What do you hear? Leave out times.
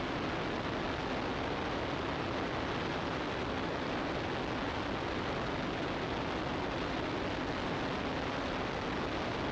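Steady rush of airflow and the drone of a Columbia 400's turbocharged six-cylinder engine and propeller in cruise flight. The sound is picked up by a camera mounted outside the airframe, so wind on the microphone is heavy.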